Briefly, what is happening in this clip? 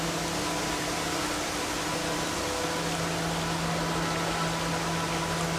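Steady low drone of a large ship's engine machinery: a humming tone over a rushing noise.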